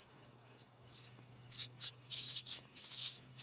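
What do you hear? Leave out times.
Steady insect chorus: a continuous, unbroken high-pitched trill from insects in the surrounding woods.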